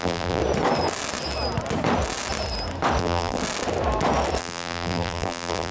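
Fireworks going off: a rapid series of bangs as shots fire and burst overhead, with crackling between them and several short, high whistles.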